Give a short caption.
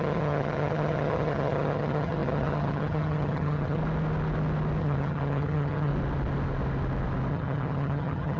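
Sport motorcycle engine running at speed under rushing wind noise.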